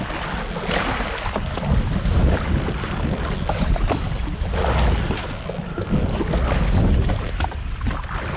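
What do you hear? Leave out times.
Wind buffeting the microphone over sea water slapping against a jet ski's hull, an uneven rushing that swells louder a few times.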